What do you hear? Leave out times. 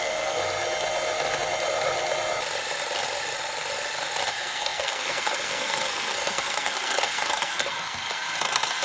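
Electric hand mixer whisking whole eggs and sugar, its motor whining steadily as the mixture beats up to a thick, pale foam.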